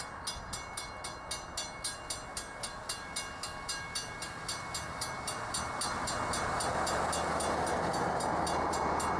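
Grade-crossing warning bells ringing rapidly, about four strokes a second, and cutting off right at the end as the gates finish rising. From about halfway a pickup truck's engine and tyres swell up as it pulls over the crossing, loudest near the end.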